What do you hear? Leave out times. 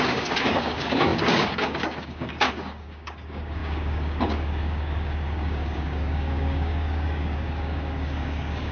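Cat 988K wheel loader dumping rock into a steel dump-truck bed.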